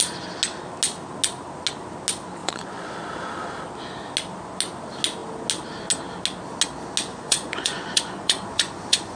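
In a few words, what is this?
flint and steel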